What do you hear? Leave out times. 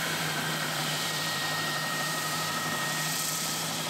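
Triton oscillating belt sander running steadily, its motor humming under the hiss of a wooden board being sanded against the belt.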